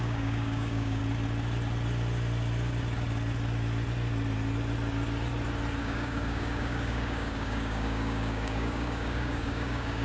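Kawasaki ZX-10R's inline-four engine idling steadily through its stock exhaust, with no revving.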